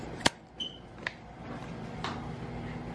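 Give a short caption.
Handling noise from a jostled handheld camera, with a few short knocks and clicks.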